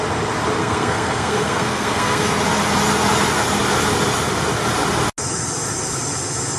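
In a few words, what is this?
ambience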